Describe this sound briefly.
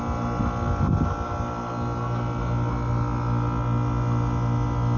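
Steady machine hum from a running air-conditioning unit, one even drone with several steady tones above it.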